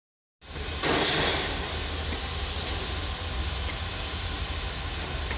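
Heavy machinery at work: a sudden loud burst about a second in, then a steady low rumble with a hiss over it.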